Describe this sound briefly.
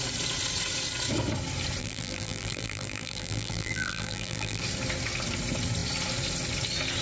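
Steady hiss and bubbling of water heating in a large aluminium pot on a gas flame as basmati rice is tipped in and stirred with a metal ladle. A few brief knocks of the ladle against the pot are heard.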